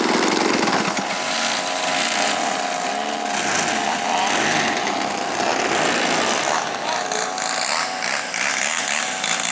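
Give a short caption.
Engines of several large radio-controlled aerobatic planes running at high throttle as they hang in a prop hover: a buzzing drone of several pitches at once.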